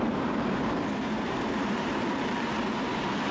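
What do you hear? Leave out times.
Tobu 9050 series electric commuter train running past at close range.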